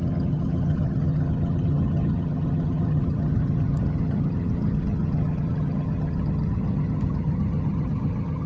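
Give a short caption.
Lamborghini Urus S twin-turbo V8 idling steadily through its quad exhaust.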